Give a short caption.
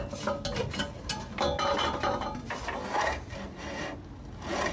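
Porsche 997 Carrera 4S exhaust pipework being worked loose by hand: rusty metal scraping and rasping in irregular strokes, with short knocks as the section shifts.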